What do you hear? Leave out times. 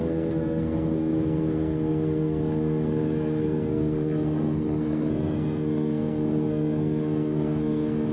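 Beechcraft King Air 90's PT6A turboprop engines running at idle, heard inside the cockpit.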